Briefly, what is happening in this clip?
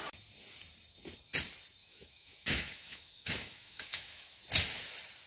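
Weeds and grass being pulled and cut among pineapple plants.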